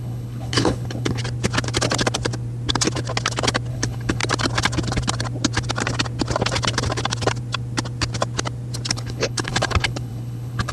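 Tarot cards being sorted by hand into piles: a faint, irregular run of quick card flicks and taps.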